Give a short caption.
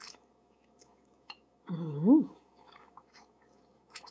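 A person eating noodles with chopsticks: close-up wet mouth sounds of slurping and chewing, scattered short smacks and clicks.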